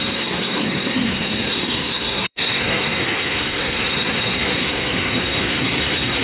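Rebar wire drawing machine running steadily, a continuous mechanical rumble and whir with a faint high whine. The sound drops out for a split second about two seconds in.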